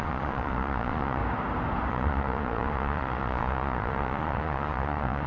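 Steady hum of distant city traffic, with a faint brief tone about two and a half seconds in.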